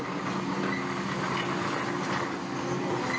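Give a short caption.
CAT 330F excavator's diesel engine running steadily under load while its hydraulic concrete pulverizer crushes foundation concrete, with short sharp cracks and knocks of breaking concrete now and then.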